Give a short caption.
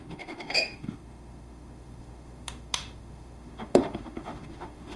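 Kitchen utensils scraping and clicking: a spatula scraping buttercream around a glass mixing bowl and a knife cutting cake against a plate.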